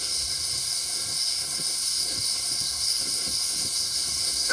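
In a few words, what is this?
rooster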